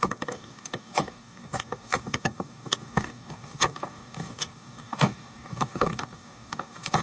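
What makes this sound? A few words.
door trim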